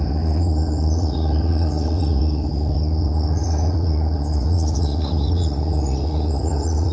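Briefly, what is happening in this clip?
Outdoor insect chorus with a steady high trill, with birds chirping now and then over a steady low hum.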